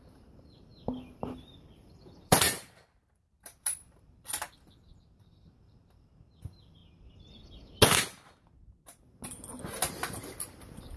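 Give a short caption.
Krag-Jorgensen bolt-action rifle firing.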